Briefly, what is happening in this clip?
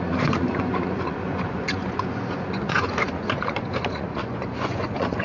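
Close-up chewing and biting of fried chicken tenders and crinkle-cut fries, with many small irregular crunches, clicks and wet mouth sounds and an occasional scrape. A faint steady low hum runs underneath.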